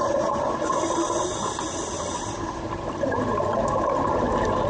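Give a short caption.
Scuba diver breathing through a regulator underwater.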